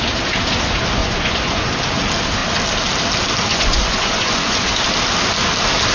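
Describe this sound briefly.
Heavy rain falling steadily.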